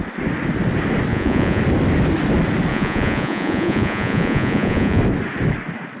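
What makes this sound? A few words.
RC plane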